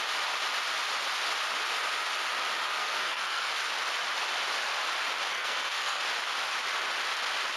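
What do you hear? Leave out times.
Electric motor and pusher propeller of a Bixler foam RC plane in flight, heard through its onboard camera: a thin steady motor whine over heavy air rush.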